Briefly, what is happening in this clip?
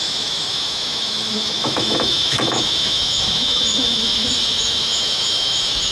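Cicadas droning steadily at a high pitch.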